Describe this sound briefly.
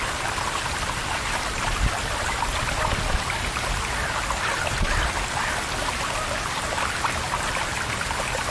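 Steady rushing of flowing water from a stream, with a few brief faint knocks.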